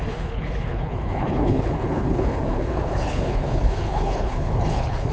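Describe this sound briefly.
Budapest M4 metro train running through a tunnel, heard from inside at the front: a steady low rumble of wheels on rails.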